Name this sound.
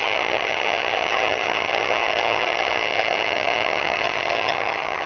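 blender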